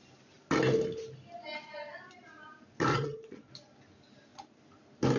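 Wet water chestnuts dropped by hand into an aluminium pot: two sharp knocks with a short ring, about a second and a half and nearly three seconds in, and a few light clicks between.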